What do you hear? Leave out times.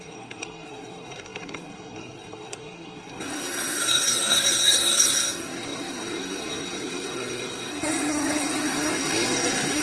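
Chevalier FSG-618M surface grinder running with a steady motor hum as its wheel grinds the magnetic chuck.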